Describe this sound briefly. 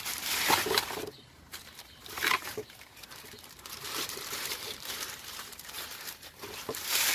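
Thin clear plastic bag crinkling and rustling in irregular handfuls.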